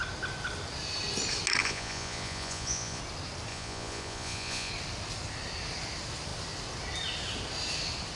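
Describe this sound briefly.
Forest birds calling.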